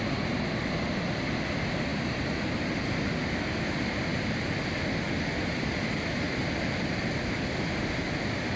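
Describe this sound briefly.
Dettifoss, a large glacial-river waterfall, giving a steady, unbroken rush of falling water that holds the same level throughout.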